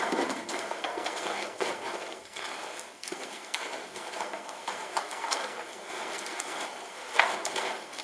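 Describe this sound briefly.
A horse's hooves and a person's feet stepping and scuffing in soft sand footing: faint, irregular shuffles with an occasional sharper knock.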